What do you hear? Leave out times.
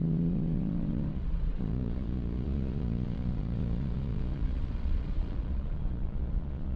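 Ford Mustang S650 GT's 5.0-litre V8 accelerating hard. Its pitch climbs and drops back at each upshift several times.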